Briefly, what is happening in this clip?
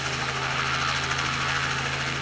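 Robinson R44 helicopter running on the ground with its rotors turning: a steady drone from its Lycoming six-cylinder piston engine and rotor.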